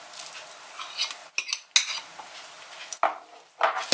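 Metal fork scraping and clinking against glass bowls as soft cottage cheese is scraped in and stirred into beaten eggs, with several sharp clinks.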